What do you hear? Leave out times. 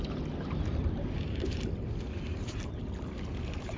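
Wind buffeting the microphone in a steady low rumble, with scattered light clicks and a soft whir from a spinning reel being cranked as a jig is retrieved.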